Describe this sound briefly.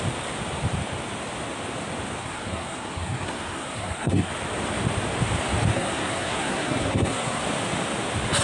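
Surf washing onto a pebble beach, with wind buffeting the microphone.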